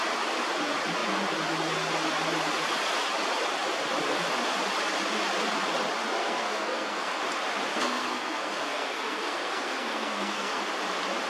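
Steady rushing of water, with a faint low hum that comes and goes, strongest near the start.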